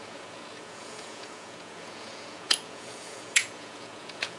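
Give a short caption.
Zippo lighter being flicked open and shut during a lighting trick.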